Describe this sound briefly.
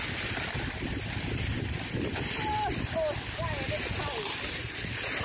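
Wind rumbling on the microphone, with faint distant voices calling a few times and a few sharp cracks.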